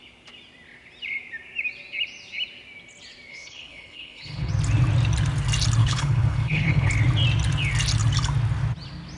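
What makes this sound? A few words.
water pouring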